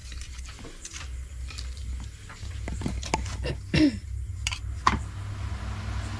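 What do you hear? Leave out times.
Light clicks and taps of a steel spoon against a steel plate and the handling of momo wrappers while chicken filling is spooned in, over a steady low hum.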